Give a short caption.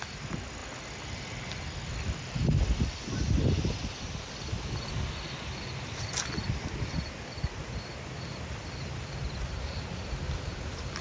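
Outdoor ambience: a low wind rumble on the microphone, with soft, irregular footsteps on pavement.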